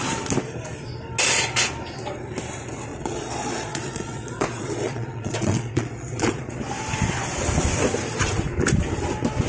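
Cardboard box being handled and turned over on a table: scattered taps, scrapes and rustles, with a louder scrape about one and a half seconds in and a sharp click about four and a half seconds in.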